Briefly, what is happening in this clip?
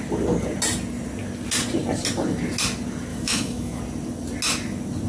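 Kitchen knife cutting vegetables, about seven sharp, irregularly spaced knocks of the blade on the cutting surface, with a steady low hum behind.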